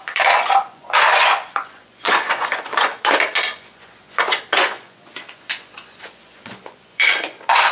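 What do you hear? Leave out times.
Wooden and plastic toy food pieces clattering as they are picked up and dropped into wooden crates and a box: many short knocks and clicks in irregular clusters.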